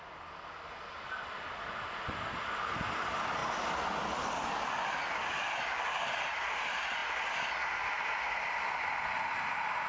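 Passenger train passing close at speed: the rumble and rush of wheels on rails builds over the first few seconds as it approaches, then holds steady and loud while the coaches go by, with a few brief low knocks early on. The sound cuts off abruptly near the end.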